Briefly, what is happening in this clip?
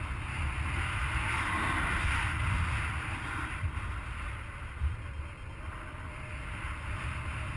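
Wind rushing over the microphone of a paraglider in flight.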